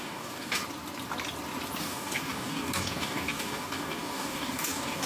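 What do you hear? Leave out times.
A silicone spoon stirring zucchini in watery tomato sauce in a nonstick frying pan, with scattered clicks and scrapes against the pan over the steady hiss of the simmering liquid.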